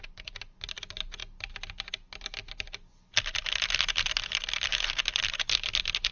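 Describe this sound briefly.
Typing on a Geonworks W1-AT keyboard with lubed vintage Cherry MX Black linear switches mounted plateless on a thin 1.2 mm PCB, a sound the owner finds less full than he would like.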